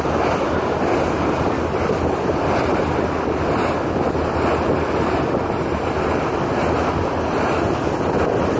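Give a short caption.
Steady wind buffeting the microphone over water rushing past the hull of a moving ferry boat.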